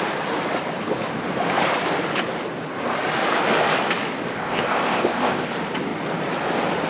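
Sea surf washing, swelling and easing about every two seconds.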